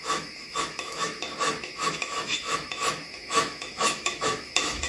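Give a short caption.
Hand scraper shaving cast iron off a lathe's compound slide.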